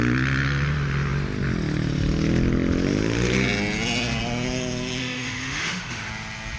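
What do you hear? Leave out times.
Dirt bike engines approaching and pulling up close, revving up and down in repeated blips.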